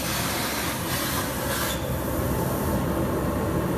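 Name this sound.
plasma cutter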